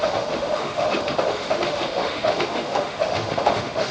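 Metal spoon stirring thick semolina porridge in a metal pot: a steady, rhythmic scraping and clinking against the pan, several strokes a second.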